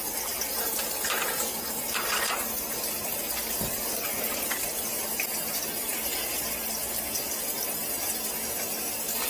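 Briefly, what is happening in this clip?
Tap water running steadily into a stainless-steel sink, with a few light knocks.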